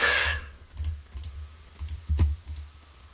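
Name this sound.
computer mouse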